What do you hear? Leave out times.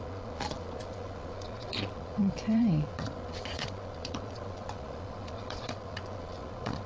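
Irregular light taps and clicks of craft supplies being handled and set down on a work table, over a steady low hum.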